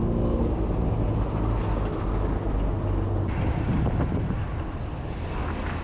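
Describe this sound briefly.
Road traffic heard from a bicycle riding down a city street: car and bus engines running close by, over a steady low rumble.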